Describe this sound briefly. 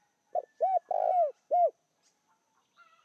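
Spotted dove cooing.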